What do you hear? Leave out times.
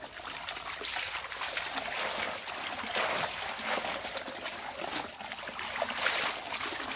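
Water trickling and splashing in uneven spells.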